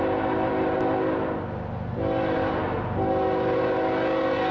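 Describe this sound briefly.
Freight locomotive's multi-chime air horn sounding in long blasts as the train approaches.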